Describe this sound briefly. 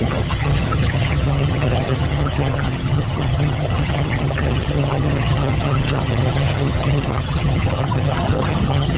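Wind buffeting the microphone: a low rumble that swells and eases with the gusts, over small wind-driven waves lapping.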